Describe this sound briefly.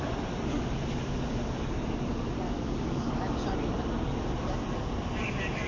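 Steady low engine-like rumble with a constant low hum, under indistinct crowd voices.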